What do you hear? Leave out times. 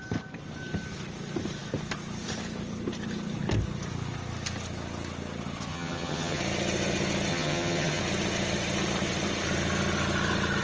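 KIA Sportage's 2.0-litre G4GC petrol four-cylinder engine idling steadily.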